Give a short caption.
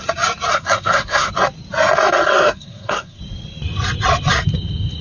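Night insects chirping steadily. A knife saws through grilled steak on a plastic cutting board in a quick run of rasping strokes, with a louder scrape just after. Later come a few scattered sharp clicks of utensils.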